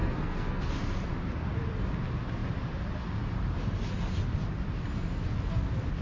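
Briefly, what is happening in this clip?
Street traffic.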